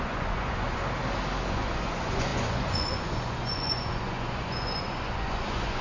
Swaythling Methodist Church, Southampton, UK - 022 At night